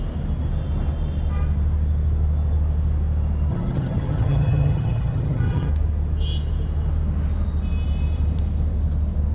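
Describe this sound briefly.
City street traffic heard from an elevated viaduct: a steady low rumble of vehicles with several short horn toots scattered throughout.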